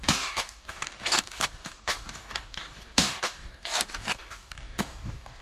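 Nerf foam-dart blasters firing: a dozen or so sharp, irregular pops and clacks.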